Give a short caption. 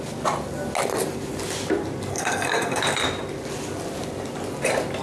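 Light clinks and knocks of kitchen things being handled: spice jars taken from a wire rack and a glass bowl on the worktop.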